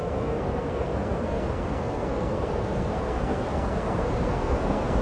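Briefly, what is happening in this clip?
Steady rush of wind on the microphone and water noise aboard a moving boat, with passengers' voices heard faintly in the background.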